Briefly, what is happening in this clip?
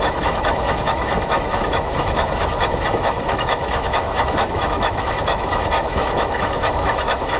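Steady hiss and rumble of the SECR H class 0-4-4 tank steam locomotive No. 263, heard from a camera fixed to the engine.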